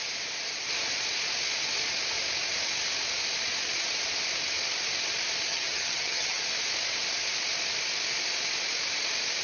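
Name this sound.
chicks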